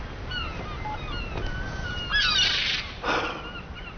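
A flock of birds calling: many short chirping calls overlapping, with a denser, louder flurry of calls about two and a half seconds in, over a low steady background noise.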